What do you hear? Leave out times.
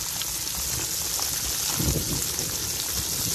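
A whole fish deep-frying in hot oil in a wok, a steady sizzle.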